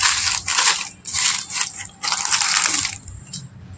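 Paper burger wrapper crinkling as it is unwrapped by hand, in three bursts of rustling that stop about three seconds in.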